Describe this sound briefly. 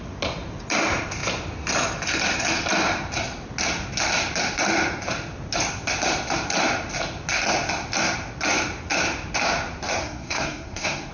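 Tap shoes clicking on a hard studio floor in an a cappella tap routine by several dancers.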